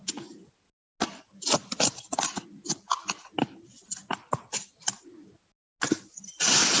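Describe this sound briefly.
Scissors snipping through chart paper in short irregular runs of cuts, with dead silence between the runs.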